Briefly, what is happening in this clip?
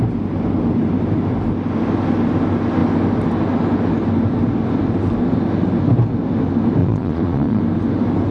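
Steady engine and tyre noise of a road vehicle cruising at an even speed, heard from on board.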